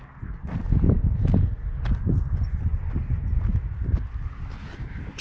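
Irregular thuds and rustles of footsteps and movement on dry grass, over a steady low rumble.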